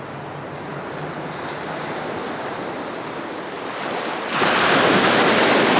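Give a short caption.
Sea waves breaking and washing in.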